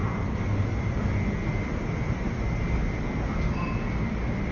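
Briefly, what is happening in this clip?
Steady low rumble of a train running over the steel railway viaduct overhead.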